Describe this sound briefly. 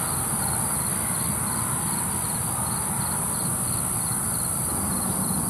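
Steady high-pitched chorus of night insects.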